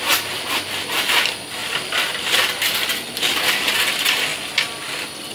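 Leafy tree branches rustling and crackling in repeated bursts as they are handled and pulled, with a sharp snap of a twig a little before the end.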